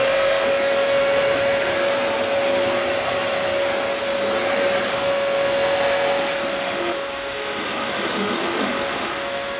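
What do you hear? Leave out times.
Dyson DC04 upright vacuum cleaner running while vacuuming carpet: a steady rush of air under a constant motor whine.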